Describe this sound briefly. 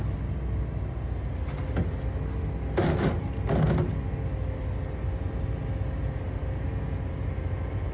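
Komatsu PC490HRD-11 high-reach demolition excavator running steadily, its diesel engine and hydraulics working a demolition shear that grips a reinforced-concrete cylinder, with a faint steady whine.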